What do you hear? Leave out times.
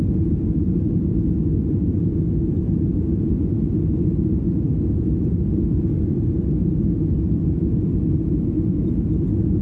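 Cabin noise of a Boeing 737-800 taxiing: a steady low rumble from its engines at taxi power and the aircraft rolling along the taxiway, heard from inside the cabin.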